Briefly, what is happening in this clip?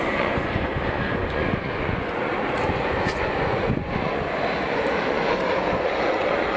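Airbus A320-family jet airliners' engines on landing: a continuous loud jet rush with low rumble and a falling whine.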